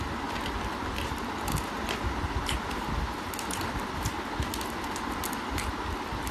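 Fingers gathering and pressing rice on a ceramic plate, with chewing, making irregular soft clicks and scrapes over a steady background hum.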